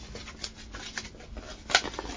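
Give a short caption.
Paper envelope being torn open and rustled by hand: several short rips.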